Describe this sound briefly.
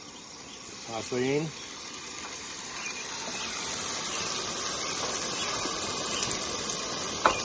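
Wet boiled gnocchi sizzling as they are dropped into a hot frying pan of olive oil and tomato sauce.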